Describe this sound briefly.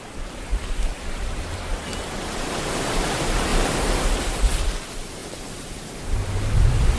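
Sea surf with wind.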